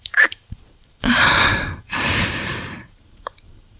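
A woman's close-miked kissing sounds: a few short wet lip smacks, then two long breathy sighs, one after the other.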